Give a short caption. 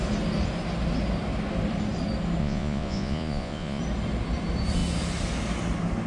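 NJ Transit multilevel commuter train at a station platform, making a steady low rumble with a constant hum.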